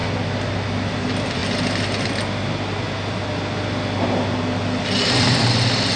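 Industrial single-needle sewing machine stitching a trouser side seam in two runs: a short one about a second in and a louder, longer one about five seconds in, over a steady low hum.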